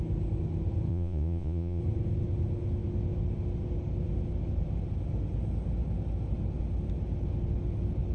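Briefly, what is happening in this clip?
Steady low rumble of a moving vehicle with a held hum.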